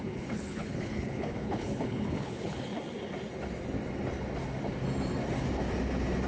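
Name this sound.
train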